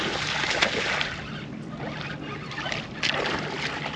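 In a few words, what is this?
water splash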